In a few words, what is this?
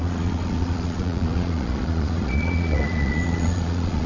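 vehicle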